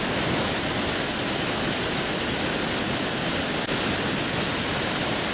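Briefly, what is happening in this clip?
Loud, steady roar of a waterfall, white water pouring over rock ledges.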